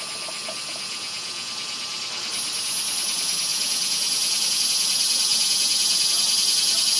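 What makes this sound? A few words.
insects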